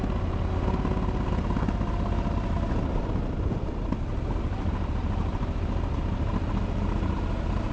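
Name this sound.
engine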